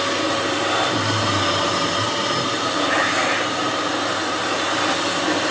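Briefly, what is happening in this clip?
Vacuum cleaner running steadily with a constant whine, its floor-brush nozzle drawn over a cat's fur on a carpet.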